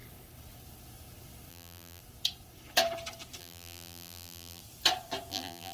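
Kitchen utensils clinking: several sharp knocks of metal against a pot or bowl, two of them leaving a short ringing tone, over a steady low hum.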